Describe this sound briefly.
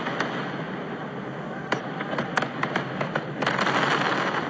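Aerial firework shells bursting.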